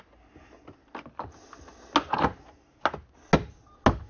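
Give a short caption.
Plastic rear cargo-sill trim panel being pressed back onto the body by hand.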